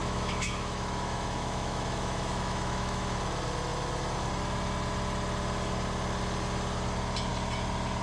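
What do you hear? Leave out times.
An engine running steadily at idle, with a few faint clicks over it.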